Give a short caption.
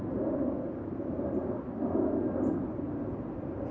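Wind buffeting the microphone in a loud, uneven, gusting rumble, with a few faint, short, high chirps from small birds now and then.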